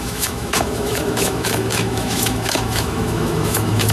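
A deck of oracle cards being shuffled by hand: an irregular run of soft clicks and riffles, several a second.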